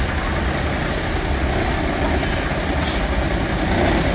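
Steady rumble of city road traffic, with a short hiss about three seconds in.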